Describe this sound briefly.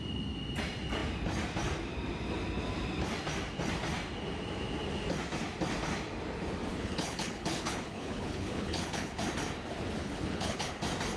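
New York City Subway trains, among them an R160-series F train, running through the station: a steady rumble of wheels on rail with clickety-clack over the rail joints.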